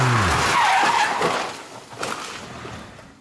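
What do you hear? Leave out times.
Rally car engine running.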